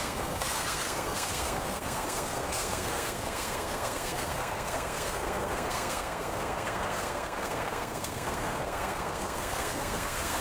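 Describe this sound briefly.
Hurricane-force wind with driving rain, a loud, steady rush of noise.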